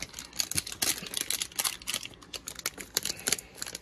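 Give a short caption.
Wrapper of a Select football trading-card pack crinkling and crackling in the hands as the pack is handled and torn open.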